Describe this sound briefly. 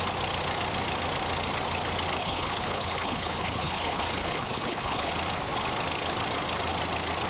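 The de Havilland DH51's 120 hp Airdisco air-cooled V8 engine idling steadily just after starting, with the propeller turning.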